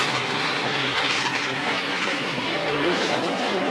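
Race truck's V8 engine running hard on track, its pitch climbing in the second half as it accelerates.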